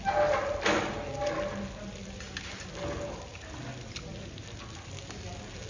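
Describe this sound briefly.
Meat and seafood sizzling on a tabletop samgyupsal grill pan, a steady frying hiss.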